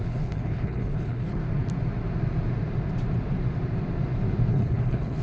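Steady low rumble of a moving car's engine and tyres on the road, heard from inside the cabin.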